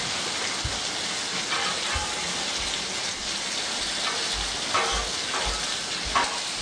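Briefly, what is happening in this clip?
Bacon strips frying on a Blackstone flat-top griddle at about 300 degrees, a steady sizzle, with a few short metal scrapes and knocks from a spatula and bacon press on the griddle.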